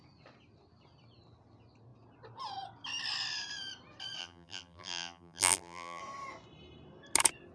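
A rooster crows about three seconds in, followed by a few shorter clucking calls. Two sharp, loud clicks come near the end and are the loudest sounds.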